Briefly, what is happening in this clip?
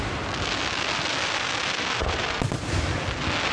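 Fireworks show.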